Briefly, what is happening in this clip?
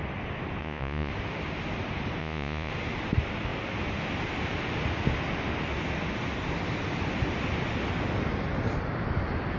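Wind noise on the microphone: a steady rushing hiss, with a few faint clicks.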